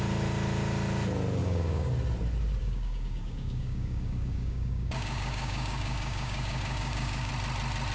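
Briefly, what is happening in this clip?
Subaru WRX's turbocharged flat-four running with upper engine cleaner being drawn through the intake.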